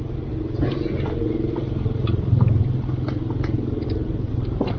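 A motor engine running steadily, its hum swelling about two and a half seconds in, with a few light clicks and taps over it.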